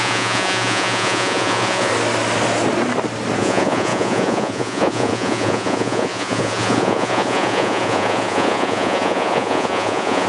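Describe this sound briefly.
Motorboat under way: a steady low engine hum beneath loud rushing wind and water, with wind buffeting the microphone.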